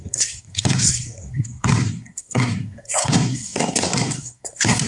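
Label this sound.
basketball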